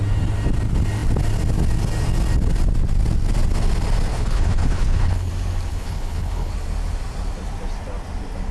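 Loud, steady low rumble of wind and road noise in a moving car, the air buffeting the microphone. The rumble drops noticeably about five seconds in.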